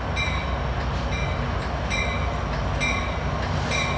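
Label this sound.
passenger train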